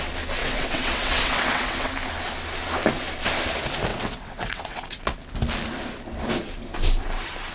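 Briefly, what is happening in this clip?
Large soft car sponge full of dish-soap foam being squeezed and kneaded by hand: wet squelching with many small crackles and pops from the suds.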